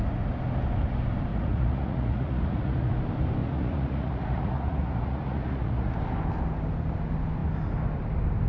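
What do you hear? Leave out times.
Steady rushing outdoor noise of wind on the microphone, with a faint low hum of road traffic under it.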